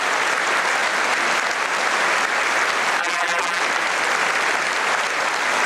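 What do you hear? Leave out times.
A large audience applauding: dense, unbroken clapping that holds steady throughout.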